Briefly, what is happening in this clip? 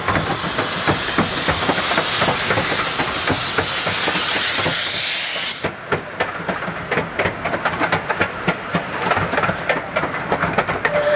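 Miniature railway carriage rattling and clicking over the track, drawn by a small steam locomotive.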